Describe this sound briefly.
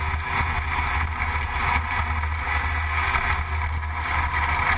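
Gilera Runner 180 scooter's two-stroke single-cylinder engine running steadily at cruising speed while riding, with a constant low drone and rushing road and wind noise.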